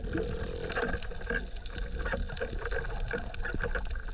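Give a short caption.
Underwater sound picked up by a diver's camera: a steady low rush of water with many scattered clicks and knocks.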